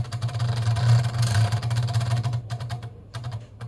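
Stepper motor and gear-driven mechanical drum counter of a 1970 Mettler TM15 temperature display ticking rapidly as the digits step up, the reading tracking a PT100 sensor being warmed by hand. A steady low hum runs underneath, and the ticking thins out near the end.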